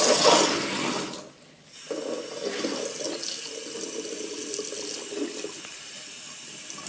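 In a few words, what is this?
faucet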